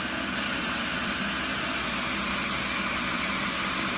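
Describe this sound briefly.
Steady low hum and hiss of room background noise, with no distinct events.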